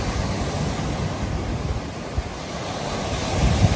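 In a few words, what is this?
ocean surf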